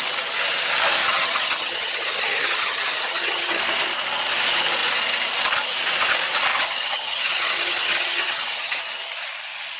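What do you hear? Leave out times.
Hart stick vacuum running with a steady motor whine while sucking up a pile of confetti-like debris from carpet, the pieces rattling and crunching through the head and into the bin in a dense, continuous crackle.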